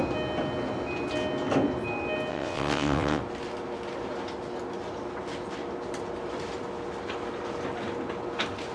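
Train door chime sounding in a short repeated pattern, then the sliding doors of a JR East E233-2000 series car closing with a loud thud about three seconds in. After that, a steady hum while the car stands.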